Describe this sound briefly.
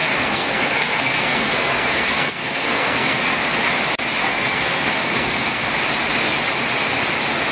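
Steady rain falling, a loud even hiss with no let-up.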